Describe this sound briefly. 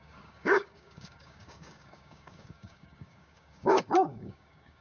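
Dog barking.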